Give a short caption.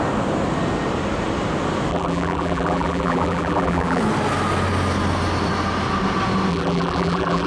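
Steady road traffic noise from passing cars and trucks.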